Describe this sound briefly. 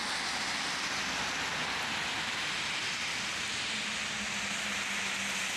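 Road traffic on wet asphalt: steady tyre hiss and spray from passing cars, with a Scania coach's diesel engine passing by.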